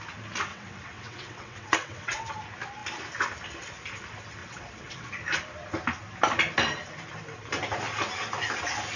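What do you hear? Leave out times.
Metal spatula clanking and scraping against a non-stick wok while egg is stir-fried, in repeated sharp knocks.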